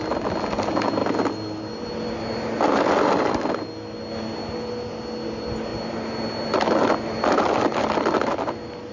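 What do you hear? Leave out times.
Bissell CleanView OnePass upright vacuum running on carpet with a steady motor hum and a high whine.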